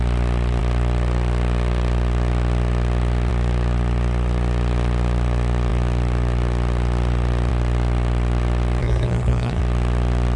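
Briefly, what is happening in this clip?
Steady electrical hum with a buzzy stack of overtones over faint tape hiss, unchanging.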